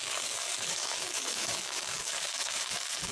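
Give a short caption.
Chopped onion, garlic and ginger sizzling in hot oil in a wok.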